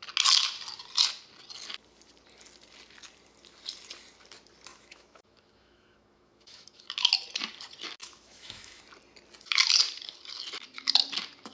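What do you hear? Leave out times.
A person biting into and chewing crunchy food.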